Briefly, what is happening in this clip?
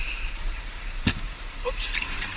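Steady low rumble of wind on the microphone.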